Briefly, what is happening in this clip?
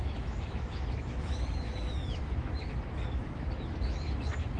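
Wild birds chirping and calling.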